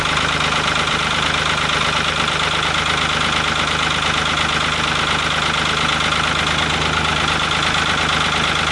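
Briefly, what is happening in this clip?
Ford 3000 tractor's three-cylinder diesel engine cold-started with no ether and no heater plugs. A few clicks come first.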